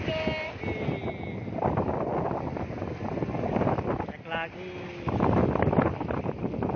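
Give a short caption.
Wind buffeting the microphone over waves washing against the rocks of a sea breakwater, a steady rushing noise.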